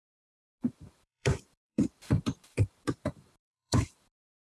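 Computer keyboard keystrokes as a number is typed: about a dozen short, separate taps at an uneven pace, fairly faint.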